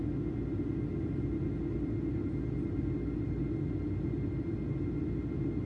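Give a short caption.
Boeing 757 jet engines heard from inside the cabin during the climb after takeoff: a steady low roar with a few constant hum tones over it.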